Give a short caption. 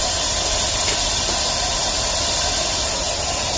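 A steel pot of leeks and rice sizzling and steaming over a strong charcoal stove, making a steady hiss.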